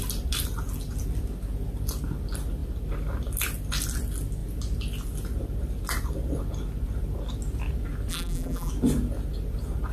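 A person chewing and biting a mouthful of sautéed eggplant and rice close to the microphone: irregular wet mouth clicks and smacks over a steady low hum. A short thump about eight and a half seconds in.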